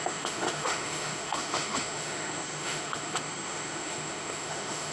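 Steady high-pitched insect drone, with a handful of sharp clicks over the first three and a half seconds, the loudest a little after three seconds.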